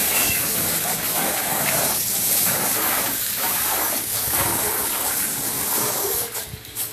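Water spraying hard from a garden hose nozzle onto a car's body and the gravel around it, a steady hiss of spray that grows fainter near the end.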